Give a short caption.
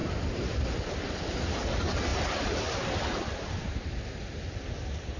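Ocean surf breaking and washing up a sandy beach, with wind buffeting the microphone in a low rumble.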